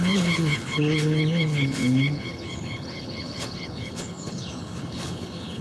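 A cow mooing in two long, steady calls over the first two seconds, with a small bird chirping repeatedly above it. After that the calls stop, leaving quieter rural ambience with bird chirps and a brief high trill.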